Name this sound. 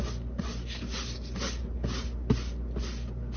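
paintbrush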